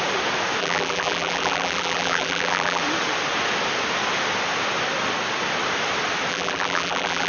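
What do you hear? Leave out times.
Loud, steady rushing of a tall waterfall plunging over a rock cliff into its pool below.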